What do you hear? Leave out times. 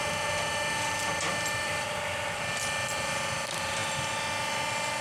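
Electric multiple unit pulling away, its traction motors whining and rising in pitch.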